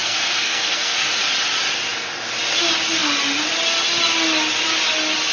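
Steady hiss of a machine running, with faint wavering tones coming in about halfway through.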